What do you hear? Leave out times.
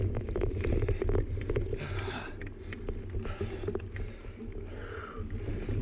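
Mountain bike riding fast down a dirt singletrack: wind buffeting the camera microphone and tyres rolling over dirt, with many small clicks and rattles from the bike over bumps, growing louder and softer as the speed changes.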